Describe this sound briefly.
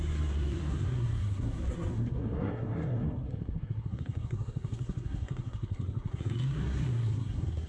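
Romet K125 motorcycle's 125cc engine running under way on a dirt track, the revs rising and falling several times as the rider works the throttle.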